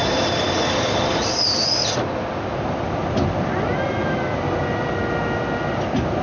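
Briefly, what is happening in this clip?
Steady roar of jet engine and airflow noise heard inside a refueling tanker aircraft, with a faint steady hum.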